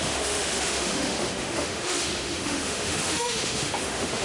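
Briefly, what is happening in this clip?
Covered hopper cars of a grain train rolling past at close range: a steady rumble of steel wheels on rail with repeated clicks as the wheels cross rail joints.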